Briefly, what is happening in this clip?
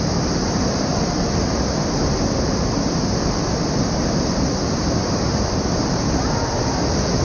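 Underground waterfall inside a cave pouring into a pool: a steady, unbroken rush of falling water.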